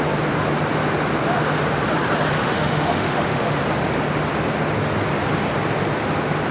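The swollen Drina river in flood, its fast water rushing with a steady loud roar. A faint low hum sits underneath and stops shortly before the end.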